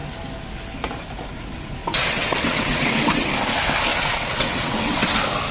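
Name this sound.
frying food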